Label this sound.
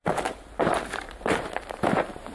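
footsteps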